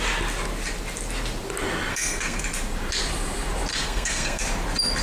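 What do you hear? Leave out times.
Small metal clicks and scrapes as a knurled hose fitting is screwed by hand onto the compressor's pipe stub, connecting the flushing line.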